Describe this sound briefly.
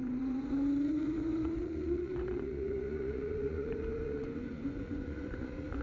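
Zipline trolley pulleys running along the steel cable.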